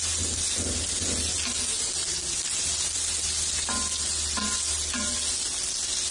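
Chopped onions and green chillies frying in oil in an iron kadai, a faint steady sizzle, while a wooden spoon stirs and scrapes them. A low hum runs underneath.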